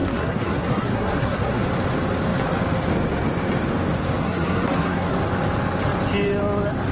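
A motorcycle riding along the road: a steady, loud rush of engine and road noise, with a brief voice near the end.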